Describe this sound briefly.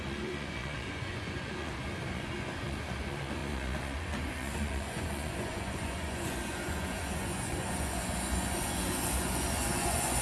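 Canadian National freight train's loaded covered hopper cars rolling past, with steady wheel and rail noise.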